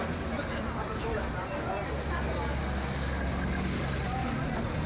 Sec., Minsheng Rd., Banqiao Dist., New Taipei City - Traditional markets